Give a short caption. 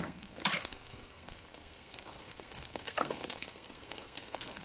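Tomahawk ribeye steak sizzling and crackling as it sears directly over hot charcoal on a wire grill grate: the final high-heat sear of a reverse sear.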